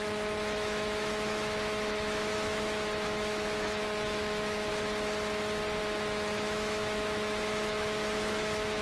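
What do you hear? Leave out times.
Onboard sound of a delta-wing RC plane's RCTimer 5010 630KV brushless motor and propeller at steady cruise throttle: a constant hum with several steady tones over a hiss of airflow, unchanging throughout.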